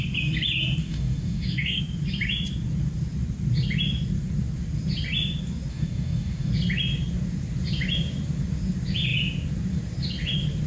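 Kingfishers in a nest burrow giving short, high chirping calls, about a dozen of them at roughly one a second, over a steady low rumble.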